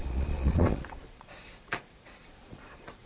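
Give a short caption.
Handling noises as a soldering iron and a reel of solder are picked up at a workbench.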